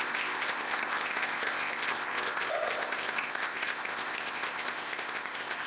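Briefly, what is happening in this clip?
Audience applauding steadily, with a few voices calling out over the clapping.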